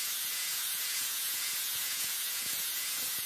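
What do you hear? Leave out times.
Handheld electric angle grinder with a flap disc grinding the steel of a knife blade cut from a brush-cutter blade: a steady, loud grinding noise that starts abruptly as the grinder is switched on and set to the metal.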